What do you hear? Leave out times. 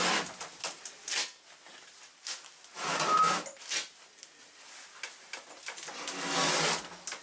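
Heavy metal elevator motor being shoved and slid across a plywood board, scraping and knocking against the wood in a dozen or so irregular bursts as it is worked into place.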